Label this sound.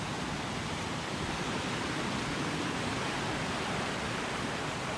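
stream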